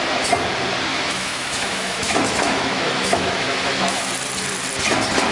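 Automatic packaging machine with pneumatic actuators running: a steady mechanical hum with sharp clicks or knocks repeating about once a second as it cycles.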